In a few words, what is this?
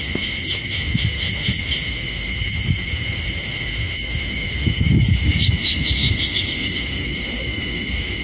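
insects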